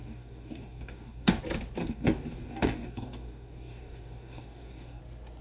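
A Toyota Highlander's plastic underbody panel knocking and clattering as it is worked loose from its fasteners. There are three sharp knocks close together between about one and a half and two and a half seconds in, over a steady low hum.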